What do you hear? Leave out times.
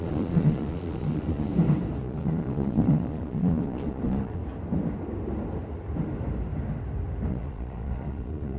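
Electric commuter train running at speed, heard from inside the carriage.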